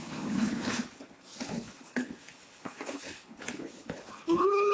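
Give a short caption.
A cardboard box and its packing being handled and opened by hand.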